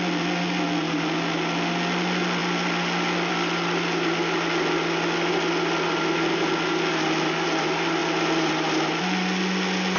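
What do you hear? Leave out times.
Vitamix blender running steadily, blending frozen bananas and water into a thick smoothie.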